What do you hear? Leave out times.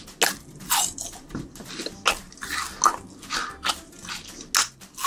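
Raw sugarcane stalk being bitten and chewed close to the microphones: sharp cracks and crunches as the teeth split the hard, fibrous cane.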